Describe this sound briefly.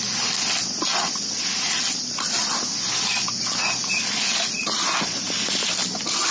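Hand kneading crumbly chhena, milk curd drained after curdling with lemon juice, pressed and rubbed with the palm against a metal plate: soft squishing and scraping with many irregular little taps and clicks, over a faint steady low hum.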